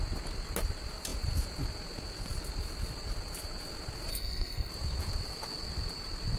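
Steady high-pitched chirring of crickets, with a low handling rumble. About a second in, a single sharp snip as scissors cut through the plastic packing strap on a cardboard TV carton, followed by a few faint clicks.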